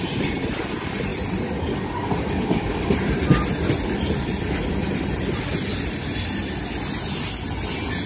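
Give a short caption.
Freight train's tank cars and covered hoppers rolling past at close range.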